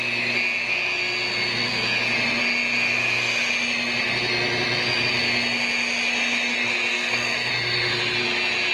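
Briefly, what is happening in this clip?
DeWalt rotary polisher with a wool pad running steadily on car paint, its motor whine wavering in pitch at times as the pad is worked across the surface.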